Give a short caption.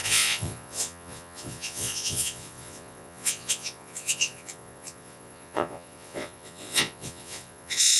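Metal spoon clinking and tapping in light scattered clicks.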